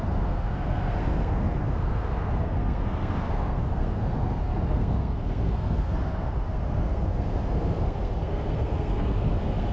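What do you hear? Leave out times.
A car driving along a city street: a steady low rumble of road and engine noise, with wind buffeting the microphone.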